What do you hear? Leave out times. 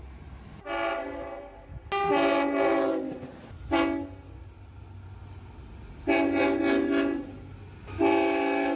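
Queensland tilt train sounding its country horn over and over.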